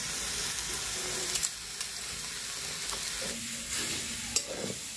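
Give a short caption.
Boiled taro chunks sizzling in hot mustard oil in a steel kadhai.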